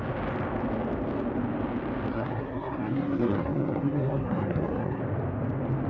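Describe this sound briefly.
Military fast jet's engines in a display flight.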